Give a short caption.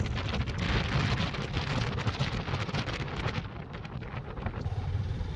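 Wind rushing over the camera microphone of a moving Honda motorcycle, with a low steady rumble of the bike and road underneath.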